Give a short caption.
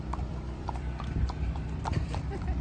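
Horses' hooves clip-clopping on pavement as two horses are led at a walk.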